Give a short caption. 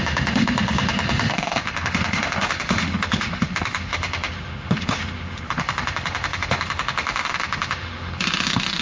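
Blank-firing WWII rifles and machine guns in a mock battle: a long irregular stream of shots with dense rapid bursts. A vehicle engine runs low underneath.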